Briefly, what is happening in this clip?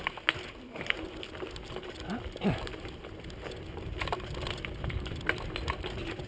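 Mountain bike riding fast down a dirt singletrack: a steady low rumble of wind and tyres.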